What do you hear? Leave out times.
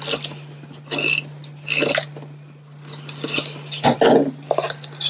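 Small paper cards being handled, slid and pressed down on a wooden tabletop, with a tape runner laying adhesive on a card: a series of short, dry paper rustles and scrapes. A faint steady low hum runs underneath.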